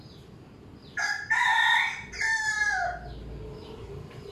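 A rooster crowing once, a call of about two seconds that drops in pitch at the end.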